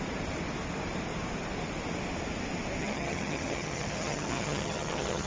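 Steady rushing roar of Hundru Falls, the Subarnarekha River pouring over the falls in full flood, growing a little louder near the end.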